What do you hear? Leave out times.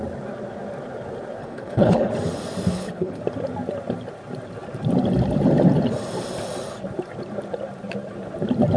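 Scuba diver breathing through a regulator underwater: a short hiss on each inhale.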